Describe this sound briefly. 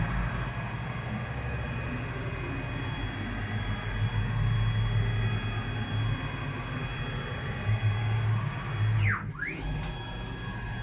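Stepper motors driving the 1605 ball screws of a home-built CNC router, jogging rapidly at 5000 mm/min with a steady whine.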